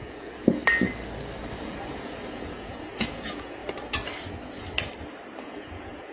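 Metal spoon clinking against a tall drinking glass while mango cubes are spooned in: one loud ringing clink about half a second in, then a run of lighter taps and clicks a few seconds later.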